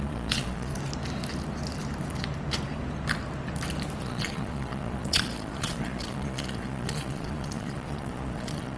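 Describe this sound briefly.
Close-miked eating: a person biting and chewing food, with irregular sharp crunches and mouth clicks.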